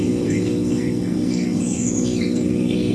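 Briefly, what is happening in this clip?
Wild songbirds singing.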